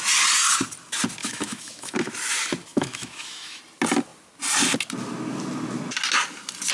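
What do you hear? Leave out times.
Clothes, shoes and bags being picked up and handled on a countertop: rustling, with irregular clacks and knocks of hard items and quiet gaps between.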